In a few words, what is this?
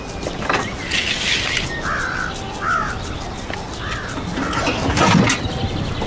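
crow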